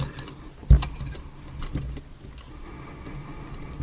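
Small clicks and handling noises of fingers working wires onto a charger's circuit board and pins, with one dull knock about a second in, over a low steady hum.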